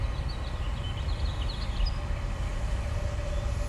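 Wind rumbling on the microphone, with a faint steady hum from the 3-inch FPV drone's propellers cruising at part throttle, and a few faint high chirps in the first couple of seconds.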